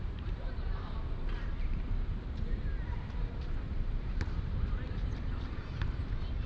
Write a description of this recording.
Walking the primary school playground, Traffic sound